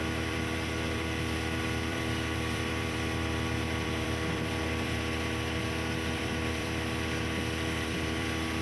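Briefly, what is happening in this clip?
A steady hum made of several constant tones, like a motor running at an unchanging speed.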